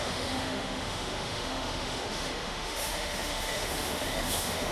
EC-1 od strony ul. Kilinskiego, Lodz
EC1 Lodz, autor: Aleksandra Chciuk